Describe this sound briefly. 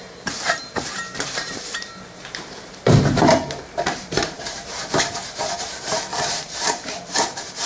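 Plastering tools being washed over a bucket of water: a damp cloth dipped and wrung out, water splashing and dripping, and a steel filling blade wiped down, with clinks and scrapes of metal.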